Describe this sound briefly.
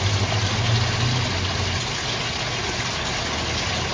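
Backyard pond waterfall: water spilling steadily over a rock ledge and splashing into the pond, a continuous chuckling trickle, with a low steady rumble underneath.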